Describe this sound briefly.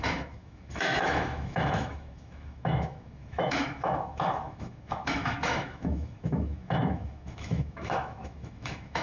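Kitchen knife cutting roasted oranges into quarters.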